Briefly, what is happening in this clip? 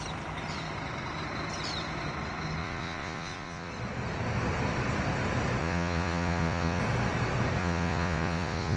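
City buses running and pulling past.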